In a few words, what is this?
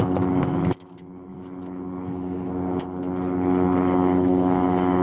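boat motor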